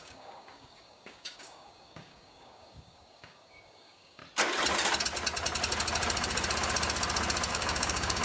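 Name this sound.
car engine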